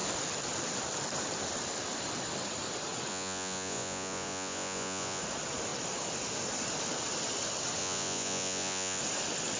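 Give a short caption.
Fast mountain river rushing over a rocky, boulder-strewn bed: a steady, unbroken roar of white water.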